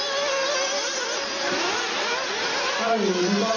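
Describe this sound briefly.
Several 1/8-scale nitro RC buggy engines revving up and down around the track, many overlapping high-pitched whines rising and falling as the cars accelerate out of corners and lift off for the turns.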